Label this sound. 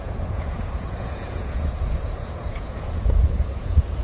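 wind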